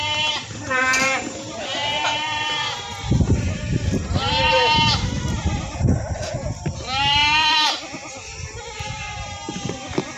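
Goats bleating, about six separate calls through the herd, the loudest in the middle and near the end.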